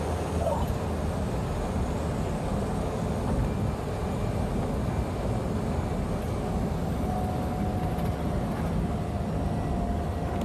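Cessna 208 Grand Caravan's single Pratt & Whitney PT6A turboprop and propeller running, with heavy rushing air and rumble, as the plane rolls along the runway after landing. A thin steady whine joins about halfway through.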